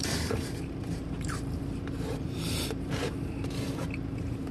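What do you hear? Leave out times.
A person biting and chewing pepperoni pizza, with irregular short crunchy mouth sounds and fingers handling the slice on its cardboard box, over a steady low hum.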